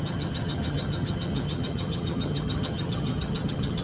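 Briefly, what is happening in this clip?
Washing machine drain pump running with a steady low hum, with a faint high whine that creeps up in pitch. It is pumping out slowly, which the owner puts down to debris the wash has dislodged, probably caught in the pump filter.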